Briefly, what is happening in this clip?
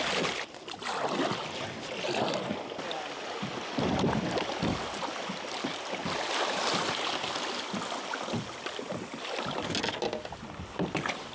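Water splashing and sloshing around a kayak on a river.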